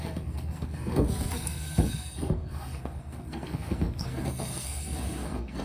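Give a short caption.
Knocks, cracks and scrapes of a firefighter breaching and crawling through an oriented strand board (OSB) wall with a pick head axe, a few sharp hits scattered through.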